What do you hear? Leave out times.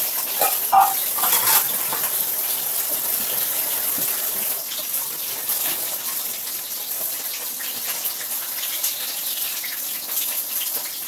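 Food sizzling as it fries in a pan, a steady hiss.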